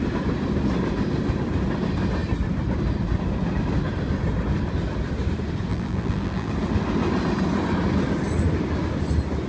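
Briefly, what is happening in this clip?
Freight cars of a mixed manifest train (gondolas, boxcars, a tank car and covered hoppers) rolling past at speed.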